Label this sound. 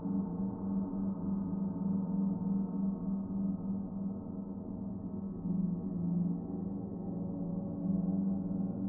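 gong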